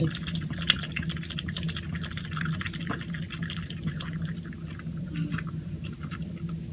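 Havanese dog lapping from a plastic bowl held to its mouth: faint, quick, irregular wet licking clicks.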